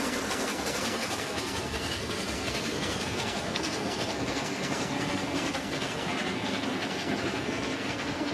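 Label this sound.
steam train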